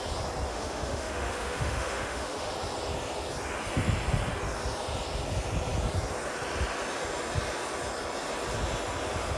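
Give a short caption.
Hose-fed hand-held gas torch burning with a steady rushing hiss over a low fluttering rumble, its flame playing on a steel body panel to heat it for leading.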